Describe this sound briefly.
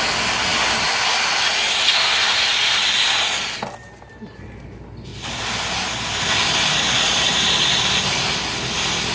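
Butane gas spraying from a canister nozzle held against a small bag of water to freeze it.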